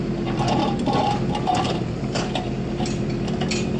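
Kubota micro excavator's small diesel engine running steadily under hydraulic load while the bucket digs, with scattered clinks and scrapes of the steel bucket against dirt and rock, busiest about a second in.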